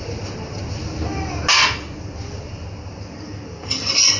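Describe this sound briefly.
Stainless-steel bowl and spoon clinking against a steel mixing bowl while curd is scraped in for a chicken marinade.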